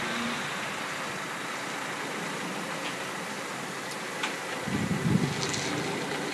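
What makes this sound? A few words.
ambient noise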